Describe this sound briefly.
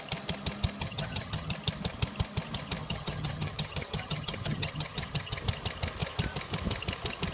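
Vintage single-cylinder stationary engine running steadily under light load, belt-driving a model Ferris wheel.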